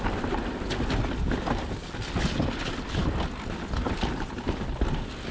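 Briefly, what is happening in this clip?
Mountain bike riding down a rough, rocky trail at speed: tyres over loose shale, with a continuous low rumble and a constant clatter of knocks and rattles from the bike.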